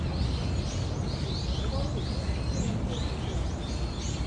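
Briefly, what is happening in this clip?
Water flowing and trickling steadily in a fountain's shallow stone channel, with a low rumble underneath.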